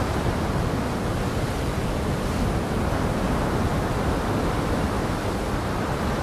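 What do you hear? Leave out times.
Strong gale wind and breaking surf: a dense, steady rush of noise.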